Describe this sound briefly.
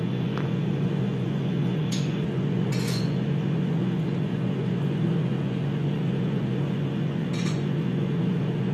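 A steady low hum, with about five faint, short clinks spread through it: a metal spoon tapping a glass dessert plate.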